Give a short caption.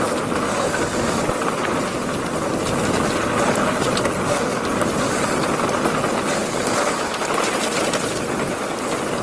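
Mongoose Tyax mountain bike rolling downhill on a dirt track: steady tyre and rattle noise.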